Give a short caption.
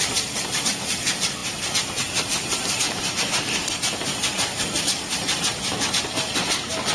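Steam locomotive working a train past: rapid, even exhaust beats over a steady hiss of steam, with wheels on the rails.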